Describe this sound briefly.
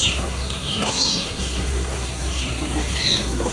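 Small birds chirping in the background.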